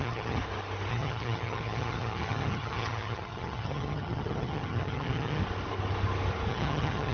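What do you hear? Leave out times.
Small motorboat under way: its engine runs steadily over the rush of water and wind.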